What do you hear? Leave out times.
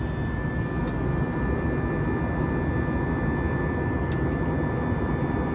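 Airbus A320 cabin noise during the climb: the steady rush of engines and airflow heard inside the cabin.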